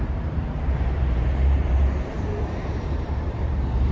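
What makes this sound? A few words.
traffic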